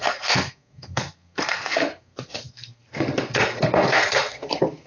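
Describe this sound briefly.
Hockey card box and packs being opened by hand: cardboard and pack wrappers crinkling and tearing in short, irregular rustles and rips.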